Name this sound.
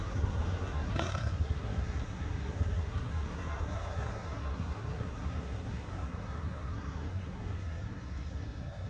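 freight train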